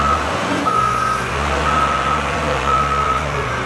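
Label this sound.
reversing alarm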